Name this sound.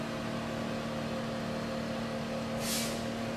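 engine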